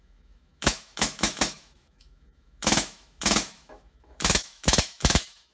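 Valken V12 HPA airsoft engine fired on compressed air on its own, out of the gun: sharp puffs of air, first four in quick succession, then two, then three about half a second apart. The engine is cycling properly after its PIGL airline, QEV and nozzle upgrades.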